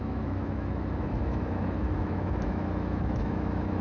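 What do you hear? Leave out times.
Porsche 911 GT3 RS (991.2) 4.0-litre naturally aspirated flat-six heard from inside the cabin. It accelerates away in several rising pulls, the pitch dropping back at each upshift.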